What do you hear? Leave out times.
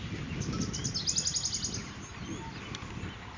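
Outdoor bush ambience.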